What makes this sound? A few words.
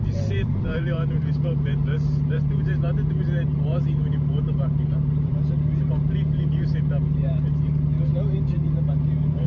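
car engine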